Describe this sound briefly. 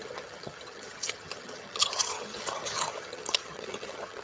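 Crackers being bitten and chewed close to the microphone: irregular crisp crunches and crackles.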